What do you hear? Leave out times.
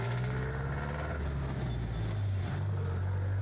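Passenger jeepney's diesel engine heard from inside the cabin while under way.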